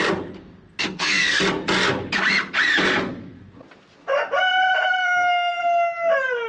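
Cordless drill driving screws into a wooden board in about six short bursts, its whine dropping in pitch within each burst. About four and a half seconds in, a rooster crows once, a long call that holds its pitch and then falls away at the end.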